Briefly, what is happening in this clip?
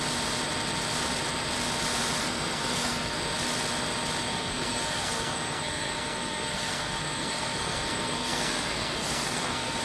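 Bixler 2 RC plane's electric motor and propeller in flight, heard from its onboard nose camera: a steady whine under heavy rushing wind.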